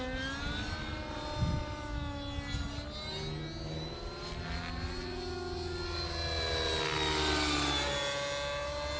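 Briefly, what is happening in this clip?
R/C nitro helicopter with an O.S. 55 HZ-R engine and tuned pipe flying aerobatics: the engine and rotors run continuously, their pitch sweeping up and down over and over as the helicopter manoeuvres and passes, over a steady high whine.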